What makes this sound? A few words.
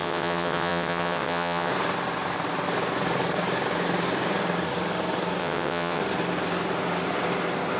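engine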